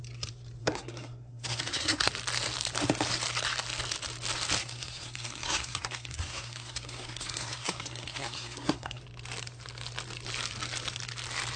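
Crinkling and rustling of crinkle-cut paper shred packing filler and a shiny plastic bag as hands dig through a cardboard box, dense and continuous from about one and a half seconds in, with a few sharp clicks. A steady low hum runs underneath.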